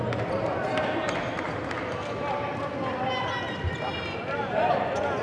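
Arena ambience during a stoppage in a basketball game: a steady crowd murmur with distant voices calling out in the hall, and a single basketball bounce on the hardwood about three and a half seconds in.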